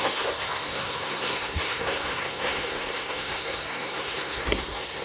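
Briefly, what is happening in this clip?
Footsteps rustling through dry fallen leaves.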